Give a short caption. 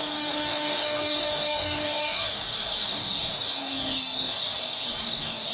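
CNC router spindle whining steadily as it carves a wood panel, with lower motor tones starting and stopping as the cutting head moves across the board.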